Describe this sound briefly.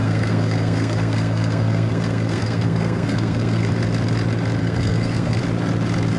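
Floatplane's piston engine and propeller running steadily as it taxis on the water, heard from inside the cabin.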